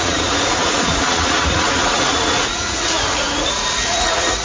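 Makita MUC002G cordless battery chainsaw running and cutting through an overhead branch: a steady motor whine with chain noise, wavering in pitch as it cuts. It starts suddenly and stops near the end.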